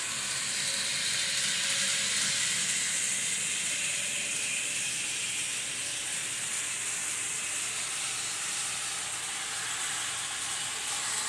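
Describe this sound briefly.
Model trains running on the layout: a steady hissing, rushing noise of wheels and motors on the track.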